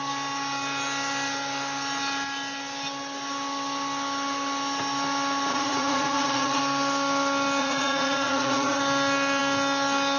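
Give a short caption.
Combination planer-jointer woodworking machine running with a steady whine as boards are planed through its cutterhead.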